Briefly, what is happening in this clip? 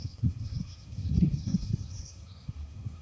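Small birds chirping and twittering faintly, many short high calls scattered throughout over a steady low rumble. A few low thuds.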